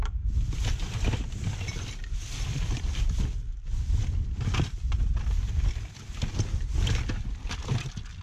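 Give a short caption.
Wind buffeting the camera microphone as a heavy, uneven rumble, over repeated rustling and clattering as a pile of junk is sorted through by hand.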